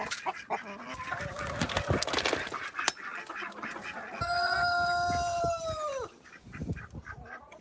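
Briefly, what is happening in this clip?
A flock of chickens clucking.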